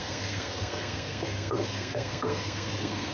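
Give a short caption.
Baby octopus with onion and cabbage sizzling and frying in a stainless steel pot while being stirred with a wooden spoon.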